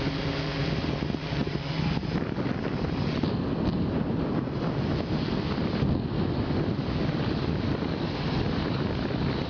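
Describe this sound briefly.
Steady hum of a camera multicopter's electric rotors, with wind noise on the microphone. The demolition blast and collapse of the tower below do not stand out above it.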